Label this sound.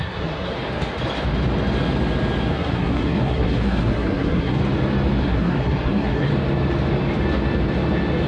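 bus engine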